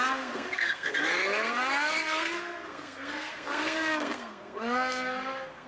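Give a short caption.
BMW M5 E60's V10 revving hard as the car accelerates away. The pitch climbs and drops back several times as it shifts up through the gears, fading steadily with distance.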